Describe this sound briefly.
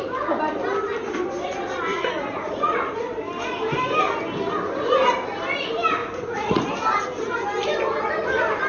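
Many children's voices at once, shouting and calling out over each other in a steady hubbub while a team game is raced.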